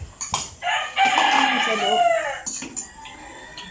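A rooster crowing once, a call of about a second and a half, preceded by a couple of clinks of spoons against bowls.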